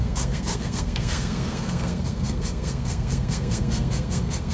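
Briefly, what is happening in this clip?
Graphite pencil scratching faintly on drawing paper in quick, repeated short strokes, hatching shading texture into a drawing.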